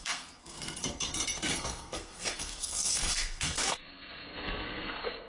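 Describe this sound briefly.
A steel bar knocking and prising at a course of brick-on-edge over a door opening: a run of sharp metal-on-brick knocks and scrapes.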